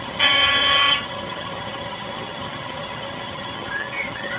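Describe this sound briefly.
Class 37 diesel sound from a model locomotive's sound decoder: the engine idles with a steady low throb.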